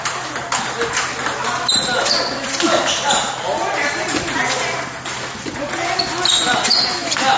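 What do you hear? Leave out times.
Table tennis ball struck back and forth with paddles in a forehand drill, giving sharp clicks of ball on paddle and table, over people talking throughout.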